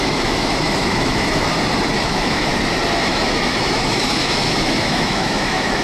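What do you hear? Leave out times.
Freight train hauled by a JR Freight EF210 'Momotaro' electric locomotive passing through the station at speed.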